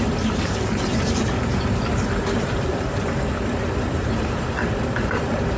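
Sliced onions cooking in a pot over a low gas flame, a steady soft sizzle, with a few faint clicks about four and a half seconds in.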